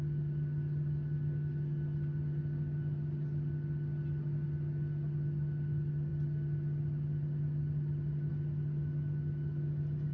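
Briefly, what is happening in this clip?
Steady cabin hum inside a Boeing 737-800 on the ground, its CFM56-7B engines at idle, with a low drone and a few steady tones above it. There is no throttle-up or change in pitch.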